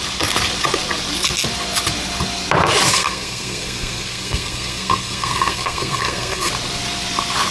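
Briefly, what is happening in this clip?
Kitchen knife slicing and dicing an onion on a plastic cutting board.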